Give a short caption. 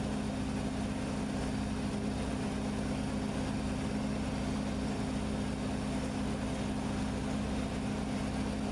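Beko front-loading washing machine in a fast spin, near 1000 rpm, with a steady loud hum and rushing noise from the drum and motor. It is spinning a badly unbalanced load.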